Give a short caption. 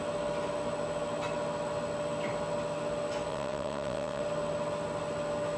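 Large metal lathe running steadily with a custom alloy wheel spinning in its chuck.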